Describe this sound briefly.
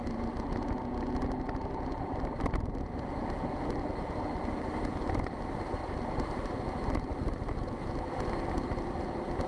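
A motor vehicle's engine running while driving along a road, its note rising and falling with speed, over a steady rumble of road and wind noise.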